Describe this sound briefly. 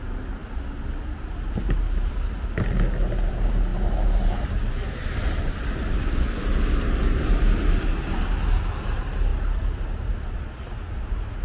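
Street traffic on a wet, slushy road over a steady low rumble.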